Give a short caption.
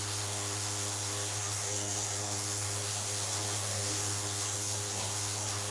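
Steady cabin drone of a WC-130J Hercules turboprop in flight.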